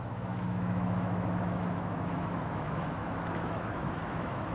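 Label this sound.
vehicle engine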